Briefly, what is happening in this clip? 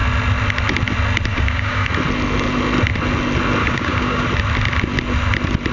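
Motorcycle riding at road speed: wind buffeting the microphone over steady engine and tyre noise.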